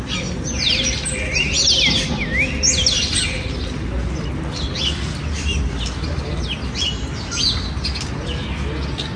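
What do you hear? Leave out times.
Small birds chirping and twittering.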